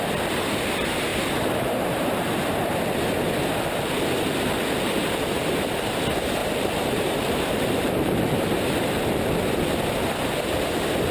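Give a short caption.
Loud, steady rush of freefall wind buffeting a skydiver's camera microphone, with small swells in strength.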